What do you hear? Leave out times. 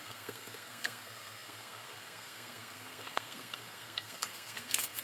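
Adhesive tape being peeled off an amber reusable casting mould and the mould turned in the fingers.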